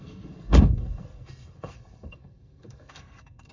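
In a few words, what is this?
car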